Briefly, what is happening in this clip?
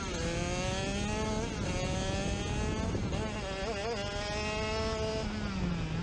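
Racing kart engine heard from on board at full throttle. Its pitch climbs and drops again and again as the revs rise and fall.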